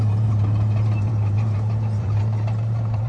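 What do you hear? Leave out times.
Heavy earthmoving machinery's diesel engine running steadily with a constant low hum.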